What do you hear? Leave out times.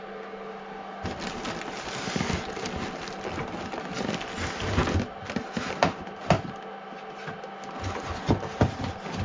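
Plastic wrapping and a cardboard box rustling and crinkling as a boxed RC boat hull is handled.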